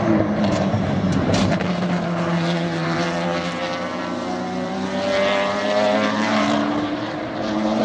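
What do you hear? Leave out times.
Sports sedan race cars at racing speed, engines revving up and down as they brake and accelerate through the corners.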